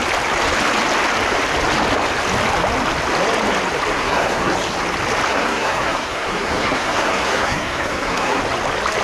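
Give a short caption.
Sea waves breaking and washing up on a beach.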